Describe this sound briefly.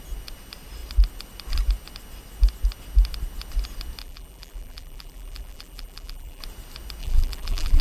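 Mountain bike rolling down a rough dirt singletrack trail: a fast, irregular rattle of clicks and ticks from the bike, with heavy low thumps as it jolts over bumps.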